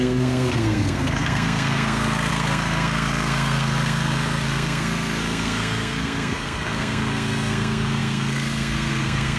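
Zero-turn riding lawn mower's engine running steadily. Its pitch drops about a second in, then holds.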